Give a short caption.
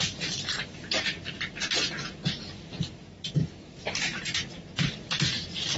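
Origami paper rustling and crinkling as it is folded and creased by hand, with the scrape of a flat folding tool pressing the folds: an irregular run of soft crackles and swishes with short pauses.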